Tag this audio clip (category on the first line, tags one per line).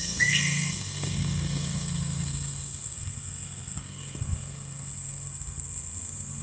Sound effects > Animals
gamefowl
gamebird
field-recording
fowl
quail
bird
bobwhite